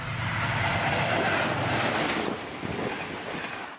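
Diesel locomotive hauling a train along the rails: a steady rumble with running noise from the wheels and track. It eases off a little about two and a half seconds in and cuts off suddenly at the end.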